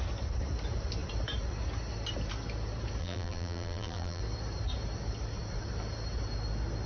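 Chopsticks and spoons clicking lightly against porcelain bowls during a meal, over a steady low rumble and a faint, steady high insect drone.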